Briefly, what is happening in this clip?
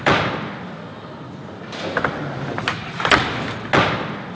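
Skateboard wheels rolling on the skatepark's ramps and floor, broken by repeated sharp clacks and slaps of the board as tricks are popped and landed.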